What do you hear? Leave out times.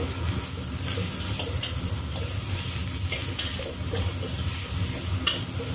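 Shredded cabbage, carrot and celery stir-frying in a wok, sizzling steadily while a spatula scrapes and clicks against the pan now and then; the vegetables are being fried until they wilt.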